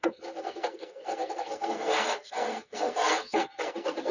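Wood scraping and rubbing against a wooden panel in many quick, irregular strokes, as the board is handled and worked along its edge.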